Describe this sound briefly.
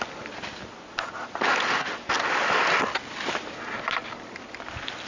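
Footsteps through forest undergrowth: brush and dry twigs rustling and crunching underfoot in irregular bursts, with a few sharp snaps of breaking sticks.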